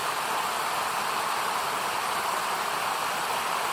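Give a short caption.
Shallow mountain river rushing over rocks: a steady, even rush of water.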